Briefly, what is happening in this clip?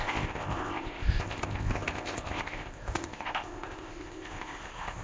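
Mountain bike ridden fast over a dusty dirt trail: tyres rolling and crunching on loose dirt, with the chain and bike rattling and clicking over the bumps.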